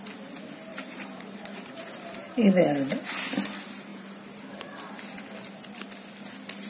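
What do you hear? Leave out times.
Flat plastic basket-wire strips rustling, scraping and clicking against each other as they are pulled and tucked through woven knots by hand, in many short scattered scrapes.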